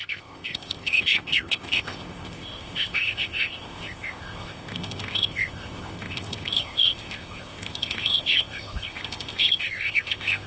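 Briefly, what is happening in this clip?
Birds chirping and calling in repeated bursts of short, high notes.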